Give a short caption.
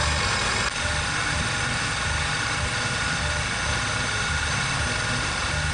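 CNC mini mill spindle motor running steadily while its cutter works a brass checker.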